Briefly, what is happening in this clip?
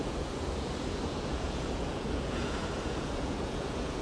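Steady rushing of water pouring through a creek spillway.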